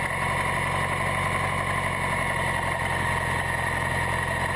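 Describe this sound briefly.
Maverick flying car's rear-mounted engine, heard up close while driving on the road: a steady engine note for the first two-thirds.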